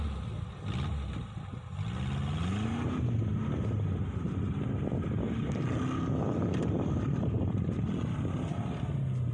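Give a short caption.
Off-road tube-frame buggy's engine revving as it drives over the dirt track.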